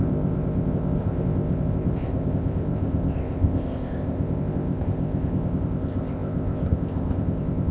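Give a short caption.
Steady cabin noise of a Boeing 737-900ER in flight: the low drone of its CFM56-7B engines and rushing airflow, heard from a seat over the wing. A faint steady whine runs through it.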